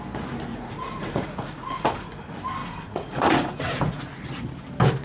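A few separate knocks and clatters of objects being handled and set down in a small room, the loudest about three and a half seconds in.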